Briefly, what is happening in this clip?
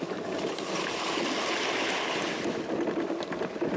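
Fat tyres of an electric bike rolling over a rough dirt and gravel track.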